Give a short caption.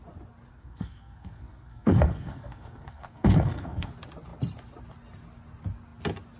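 Work boots stomping on the floor of a gutted fiberglass boat hull.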